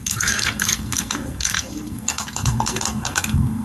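Light, irregular plastic clicks and taps from a Transformers Masterpiece Grimlock figure's hand and weapon accessory as the accessory is fitted into the hand.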